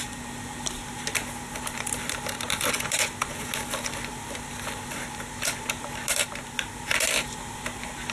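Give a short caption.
Irregular plastic clicks and taps as a toy tram's pantograph is spun and folded by hand.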